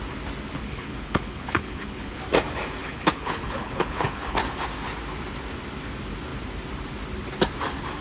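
Tennis ball being played on a clay court: a series of sharp pops in the first half, and a louder racket strike on a serve near the end, over a steady low hum.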